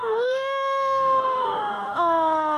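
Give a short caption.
A young child's drawn-out vocalizing in long, held, wavering notes, overlapping other voices.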